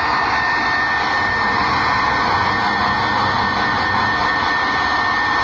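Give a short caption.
Handheld hair dryer blowing steadily on a freshly bathed dog's thick wet coat: an even rush of air with a steady high-pitched whine.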